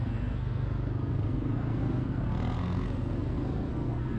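Quad bike (ATV) engine running at low, steady revs while riding slowly on a dirt track, picking up a little about halfway through.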